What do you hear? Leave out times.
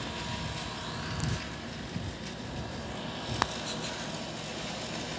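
A steady low rumbling noise.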